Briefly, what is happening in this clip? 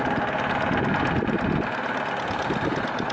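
Single-cylinder diesel engine of a Kubota two-wheel walking tractor chugging steadily under load as it pulls a trailer cart through mud.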